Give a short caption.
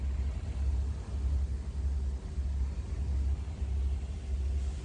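Large diesel machinery in a ship's engine room running steadily.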